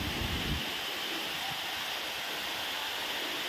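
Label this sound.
waterfall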